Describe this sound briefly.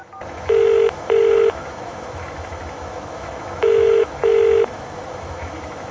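Telephone call being placed over the line.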